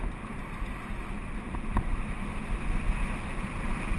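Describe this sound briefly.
Wind rushing over an action camera's microphone, mixed with tyres rolling on loose gravel during a fast descent.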